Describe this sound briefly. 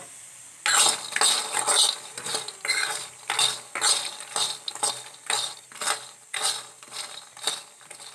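A spoon stirring fried makhana (fox nuts) in a metal pan.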